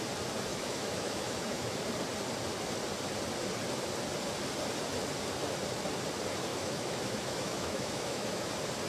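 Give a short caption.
Small waterfall splashing steadily over a stone wall into a pool: an even, constant rush of falling water.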